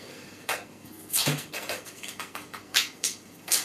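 Duct tape being picked at and pulled off its roll in a string of short, scratchy rips at irregular intervals.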